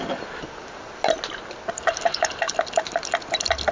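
Red wine vinegar glugging out of a bottle neck into a plastic cup, a rapid, even run of about six glugs a second that starts about two seconds in. A single sharp click comes shortly before the pour begins.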